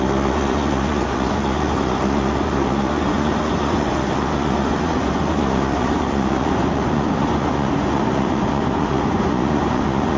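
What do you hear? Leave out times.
Diesel engine of a standing InterCity 125 (HST) Class 43 power car running steadily, a constant low hum under a hissing rumble.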